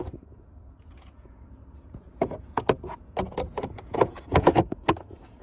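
A run of sharp hard-plastic clicks and knocks from a 2024 Toyota Tacoma's glove box and filter access trim being handled and pushed back into place, followed by a short rustle of papers being laid in the glove box.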